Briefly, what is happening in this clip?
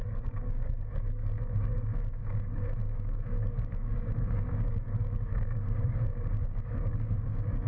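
Steady low rumble of wind buffeting the microphone of a bicycle-mounted camera and tyres rolling on a paved path, with a steady hum running through it.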